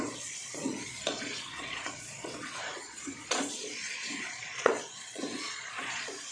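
A wooden spatula stirring and scraping chicken pieces around a stainless steel pot, in short irregular strokes about twice a second. The frying oil sizzles lightly underneath.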